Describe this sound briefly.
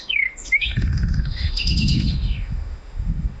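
Several songbirds singing in turn: fast rattling trills, short chirps and a few clear whistled notes.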